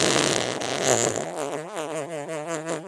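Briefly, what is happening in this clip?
Fart sounds.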